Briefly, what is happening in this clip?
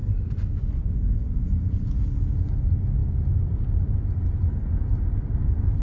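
Car driving along a road, a steady low rumble of road and engine noise heard from inside the cabin.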